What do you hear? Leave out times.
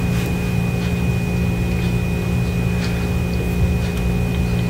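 Steady low hum with a thin, faint high whine, and a few faint soft clicks and taps scattered through it.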